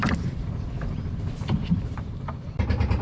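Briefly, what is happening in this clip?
A wooden fishing boat's inboard engine running.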